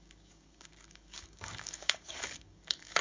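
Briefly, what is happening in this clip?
Hands squeezing, kneading and pressing a lump of fluffy slime, giving many irregular sharp crackles and pops.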